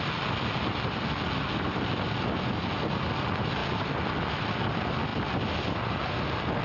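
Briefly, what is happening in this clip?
Steady rush of wind over the microphone together with the hiss of the Arcimoto FUV's tyre spraying water off a rain-soaked road while driving.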